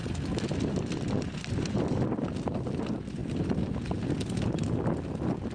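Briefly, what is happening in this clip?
A collapsed wooden building burning, with frequent crackles and pops over a steady low rumble. Wind buffets the microphone.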